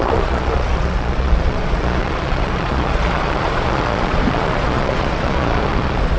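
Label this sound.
waves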